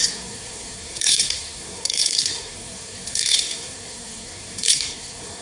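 Ratcheting clicks from a hand rivet nut setting tool as its head is worked, in five short bursts a second or so apart.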